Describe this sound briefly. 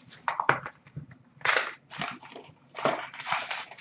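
Trading-card box and pack wrappers being opened and handled: irregular crinkling and tearing in bouts, with cards rubbing and flicking as they are sorted.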